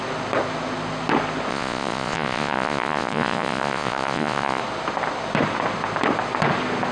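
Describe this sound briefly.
Aerial fireworks display with many sharp bangs from bursting shells.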